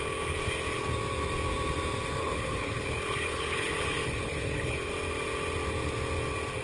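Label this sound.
go-kart engine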